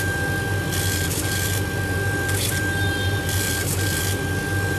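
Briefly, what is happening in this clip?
Laser engraver raster-engraving a beech wood name plate.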